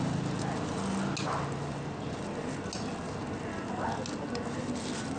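Metal tongs and spoon clinking against a glass as pieces of carica fruit are put in: two sharp clinks about a second and a half apart, then a few fainter ticks, over a low steady hum.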